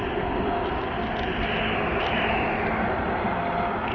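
Steady rush of wind on the camera and tyre noise on a wet road from a bicycle being ridden, slowing down.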